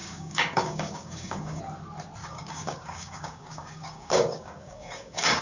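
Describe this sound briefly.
Hands working a bicycle tyre and inner tube onto a spoked alloy wheel rim: irregular knocks, taps and rubs of rubber on metal, over a faint steady high whine.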